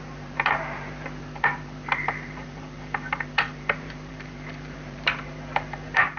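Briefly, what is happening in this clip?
Small screwdriver unscrewing the screws from a plastic extension box's back cover: irregular clicks and ticks of the tip, screws and fingers against the plastic casing, over a steady low hum.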